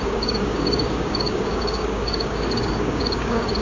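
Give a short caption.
Honey bees buzzing around an opened hive during an inspection: a steady low hum, with a faint high-pitched pulse repeating evenly over it.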